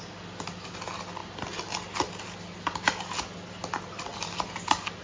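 Light irregular clicks and taps of a spoon and containers handled on a countertop while whipped coffee is spooned out, over a steady low electrical hum.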